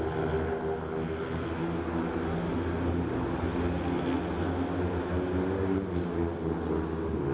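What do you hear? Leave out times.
Speedway motorcycles racing, their single-cylinder engines running hard and rising and falling in pitch as they go round the track.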